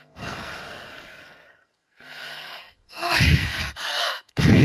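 A woman breathing deeply: a long, heavy exhalation, then a shorter breath, then from about three seconds in a run of loud gasps and voiced sighs.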